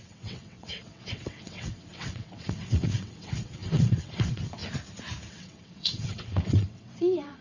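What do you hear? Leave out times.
A woman dancing.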